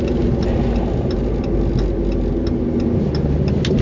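Dodge Charger SRT Hellcat's supercharged 6.2-litre Hemi V8 running at low revs as the car slows, heard inside the cabin as a steady low rumble. A light, regular ticking comes about three times a second.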